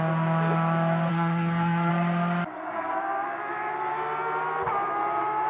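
Rally car engine held at high, steady revs, cut off abruptly about two and a half seconds in. Then a quieter car engine climbs slowly in pitch as it accelerates, with a single knock about five seconds in.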